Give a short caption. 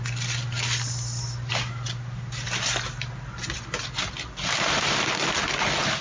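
Paper banknotes rustling and crinkling as they are handled and sorted, in short bursts with a few longer stretches of crumpling. A steady low hum runs underneath.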